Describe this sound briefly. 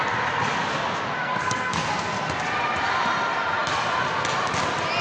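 Volleyball rally in an indoor gym: several sharp smacks and thuds of hands and forearms striking the ball, over players calling out and general hall chatter.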